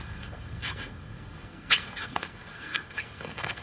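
Small scattered taps and scuffs from a four-week-old Pembroke Welsh Corgi puppy nosing a Christmas ornament ball and padding across the floor. The sharpest tap comes a little past the middle.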